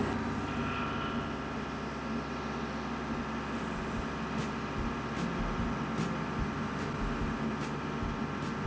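Kubota L47 tractor's diesel engine running steadily while it backs slowly under load, hauling the lifting rope through a pulley. A few faint ticks sound in the second half.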